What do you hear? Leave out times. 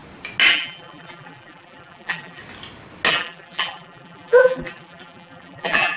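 Handheld stapler snapping shut several times as it is squeezed on folded filter paper.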